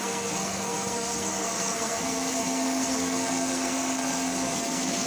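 Electric drive motors of a homemade HDPE plastic extruder and its roller puller running steadily: a hum with a faint whine over a hiss. About halfway through, the hum's pitch steps up a little.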